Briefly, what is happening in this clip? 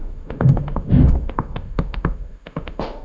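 Stylus tapping and clicking on a touchscreen while handwriting.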